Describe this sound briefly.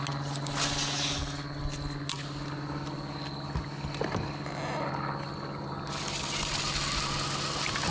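Electric bow-mounted trolling motor humming steadily, with scattered sharp clicks from the baitcasting reel and rod being handled.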